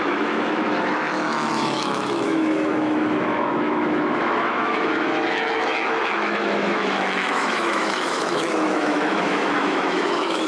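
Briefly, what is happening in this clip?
Several small race trucks running laps on an oval, their engines overlapping as each one's pitch rises and falls with acceleration and lifting. The sound swells louder as trucks pass close, several times.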